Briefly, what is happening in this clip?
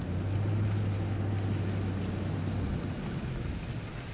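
Vehicle driving along: road and wind noise with a low engine hum that grows louder as it picks up speed.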